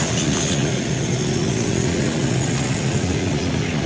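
Motor vehicle engine running steadily close by, with street noise.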